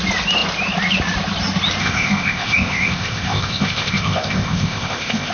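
Small birds chirping in short, scattered calls over the faint, steady trickle of a shallow stream.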